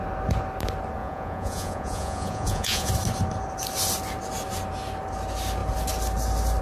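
A trading card in a clear plastic sleeve being picked up and handled: a few sharp clicks, the loudest about two and a half seconds in, followed by soft plastic rustling and scraping.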